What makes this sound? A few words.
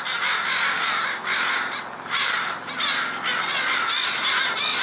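crow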